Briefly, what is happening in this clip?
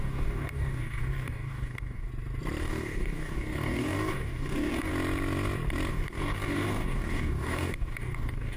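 Single-cylinder four-stroke pit bike engine revving up and falling back again and again as it is ridden hard over a bumpy dirt trail, with the bike's chassis rattling and clattering over the bumps and a steady rush of wind noise.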